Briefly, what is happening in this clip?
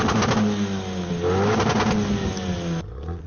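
Renault Mégane RS 275 Trophy's turbocharged four-cylinder, through its Akrapovic exhaust in RS mode, revved hard over and over while standing still.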